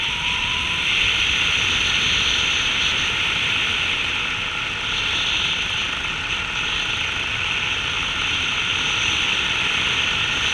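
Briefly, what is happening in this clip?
Steady drone of a small open aircraft's engine and propeller in cruising flight, heard from the pilot's seat, with wind rushing over the microphone.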